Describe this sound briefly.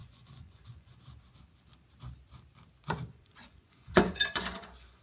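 A large kitchen knife sawing down through the rough skin of a whole pineapple on a wooden cutting board, in quick rasping strokes.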